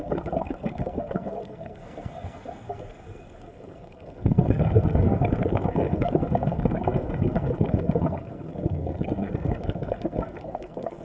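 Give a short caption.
Scuba diver breathing through a regulator underwater.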